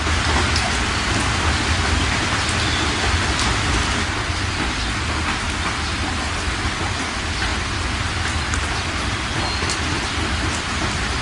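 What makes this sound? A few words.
floodwater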